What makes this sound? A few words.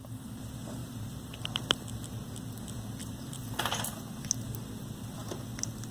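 clicks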